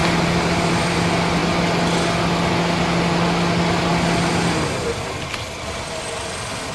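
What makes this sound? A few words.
engine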